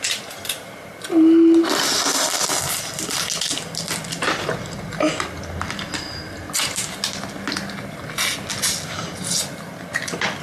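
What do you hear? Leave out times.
Boiled jumbo prawn shells being cracked and peeled by hand: irregular crackling clicks and crinkling.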